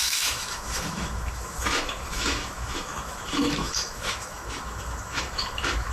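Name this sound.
chewing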